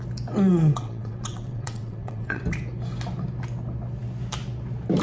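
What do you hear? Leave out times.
Close-up eating sounds: chewing and biting meat off a barbecue rib, with wet mouth noises and many small clicks.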